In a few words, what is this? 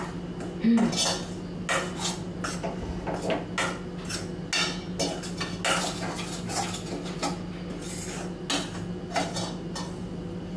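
spoon and pan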